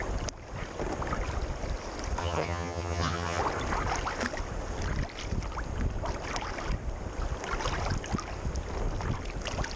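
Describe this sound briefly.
Wind rumbling steadily on the microphone, over water splashing against a sea kayak's hull as it is paddled.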